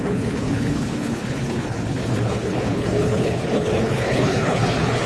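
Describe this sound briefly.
A field of modified race cars running laps of a short oval, their engines passing continuously, each engine note rising and falling in pitch as the cars come by and move away.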